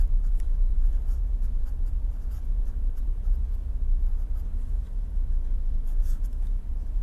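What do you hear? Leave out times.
Felt-tip pen writing on paper: faint, irregular short scratching strokes over a steady low hum.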